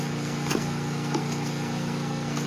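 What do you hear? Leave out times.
Cardboard box and packaging being handled while unpacking.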